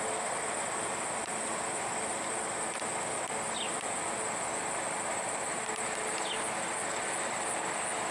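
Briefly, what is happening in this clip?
Insects buzzing at one steady high pitch over an even background hiss, with a few sharp clicks.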